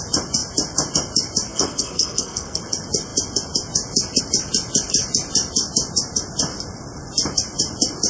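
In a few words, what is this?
spice jar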